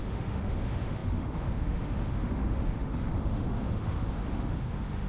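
Steady low rumbling background noise, even throughout, with no distinct events.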